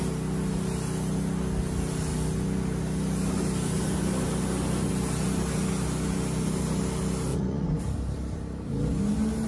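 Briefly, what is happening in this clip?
Pressure washer spraying, its motor running with a steady hum under the hiss of the water jet.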